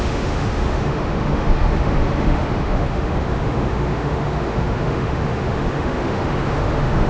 A recording from within Michael Heizer's monumental earthwork 'Levitated Mass' at LACMA.